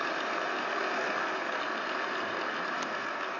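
Steady, even hiss of noise from a DVD concert recording as its playback starts, cutting in abruptly just before the start and holding level throughout.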